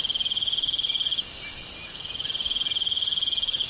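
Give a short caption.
Insect chorus: a continuous shrill high-pitched buzz.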